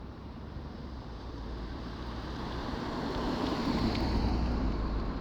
Sound effects > Vehicles
tampere car8
automobile, vehicle, car